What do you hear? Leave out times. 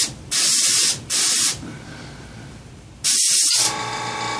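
Airbrush spraying paint in short hissing bursts, about ten in all, with quiet gaps between them.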